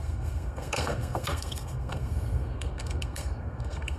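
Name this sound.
screwdriver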